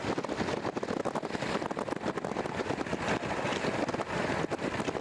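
A vehicle driving at speed, with a loud, steady rush of wind and road noise mixed with rough, irregular crackle.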